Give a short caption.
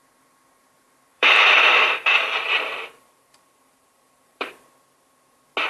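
CB radio receiver crackling with bursts of static from lightning strikes.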